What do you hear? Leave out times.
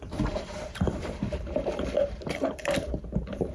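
A person chewing and biting food close to the microphone: faint, irregular soft crunches and clicks.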